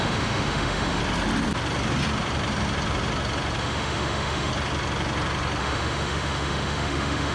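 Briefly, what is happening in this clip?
Steady low hum of a vehicle engine running.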